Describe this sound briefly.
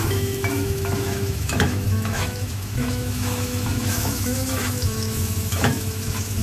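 Grated onion sizzling in hot oil in a nonstick pan, stirred with a plastic spatula that scrapes and now and then taps sharply against the pan.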